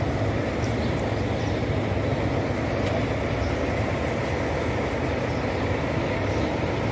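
Diesel engine of an intercity coach bus idling at a steady, low rumble.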